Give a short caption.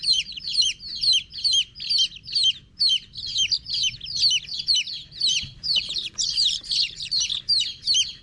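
A group of baby chicks peeping without pause.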